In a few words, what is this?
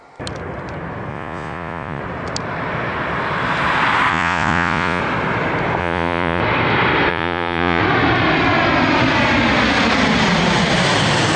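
jet airliner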